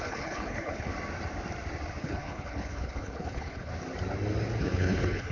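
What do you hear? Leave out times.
Class 66 diesel locomotive running light, its two-stroke V12 diesel engine rumbling as it moves away.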